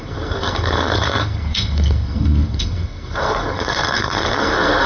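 A man slurping soup from a mug: a slurp about half a second in, then a longer one from about three seconds in.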